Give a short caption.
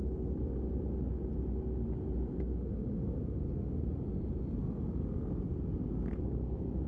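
Several motorcycle engines running at parade pace. Their pitches rise and fall over a steady low rumble.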